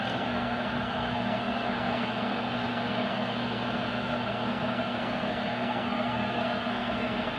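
1964 Monarch 10EE toolroom lathe running under power with its cross slide on power feed: a steady, even mechanical hum with several held tones.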